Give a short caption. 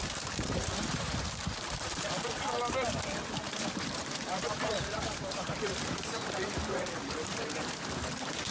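Indistinct voices of several people talking around a fishing boat.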